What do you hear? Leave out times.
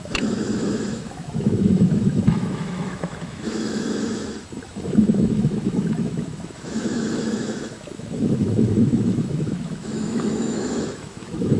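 Knocks and handling clicks.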